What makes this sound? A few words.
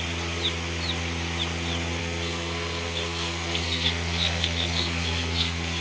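chicks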